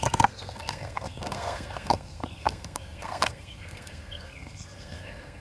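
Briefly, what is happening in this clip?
A cat chewing a pine cone.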